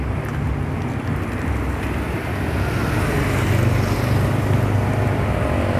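Road traffic running past on the street, with a vehicle engine growing louder about halfway through.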